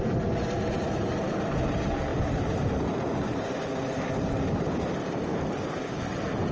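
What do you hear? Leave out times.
Westland Sea King HAS.5 helicopter in flight, its twin Gnome turboshafts and main rotor loud as it passes close.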